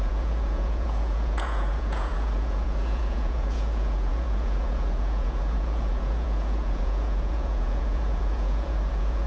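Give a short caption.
Table tennis ball clicking off paddles and table in rallies.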